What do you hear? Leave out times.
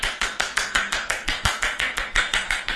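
Rapid percussive massage strokes.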